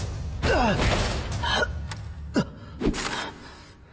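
A young character's pained, straining gasps and cries while he is held at gunpoint and struggling. Several short cries fall in pitch, followed by hard breathing near the end.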